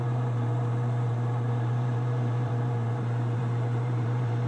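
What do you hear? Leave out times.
Metal lathe running with the part spinning in a four-jaw chuck while a single-point tool cuts a thread, a steady machine drone with a strong low hum.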